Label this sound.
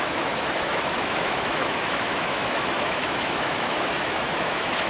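stream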